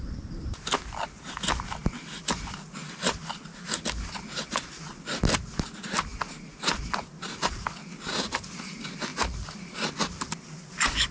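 Knife blade scraping a fatwood stick into fine shavings on a wooden board, in a run of short, irregular crunchy scrapes. Near the end comes one longer rasping scrape, a ferro rod being struck to throw sparks into the shavings and light them.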